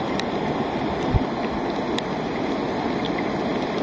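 Muddy rain-fed lahar flood torrent rushing steadily down a volcanic river channel. A single dull low thump about one and a half seconds in, and a few faint ticks.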